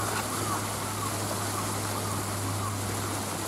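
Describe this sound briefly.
Steady outdoor background noise, an even rushing like distant water or wind.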